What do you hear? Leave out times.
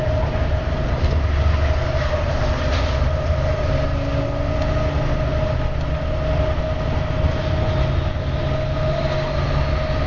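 Vossloh G 1206 diesel-hydraulic locomotive running under way, a steady low engine rumble with a constant mid-pitched whine, mixed with the noise of the wheels on the track.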